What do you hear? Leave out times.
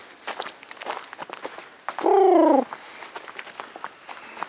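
Footsteps on a dirt forest trail, irregular and light.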